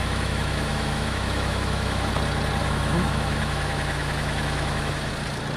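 Mitsubishi eK Sport's three-cylinder engine idling steadily with the air conditioning switched on.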